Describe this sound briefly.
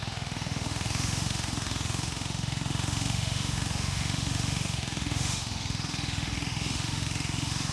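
Longboat's outboard motor running steadily as the wooden boat moves along the river, with water rushing along the hull.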